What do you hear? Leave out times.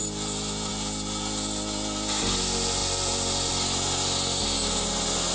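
Belt grinder running with a small steel part pressed against its abrasive belt.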